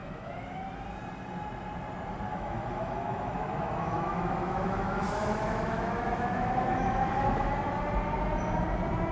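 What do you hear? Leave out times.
Elevated train running on the tracks overhead.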